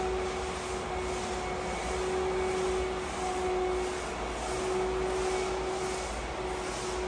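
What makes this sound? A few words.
paint roller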